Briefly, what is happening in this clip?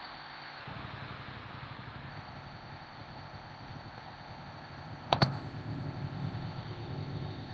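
Croquet mallet striking a ball in a croquet stroke, with the two balls set in contact.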